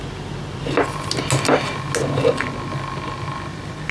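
Multimeter test probes tapping and scraping on the components of a small circuit board, a handful of sharp clicks from about one to two and a half seconds in. A faint steady high tone sounds alongside from about a second in.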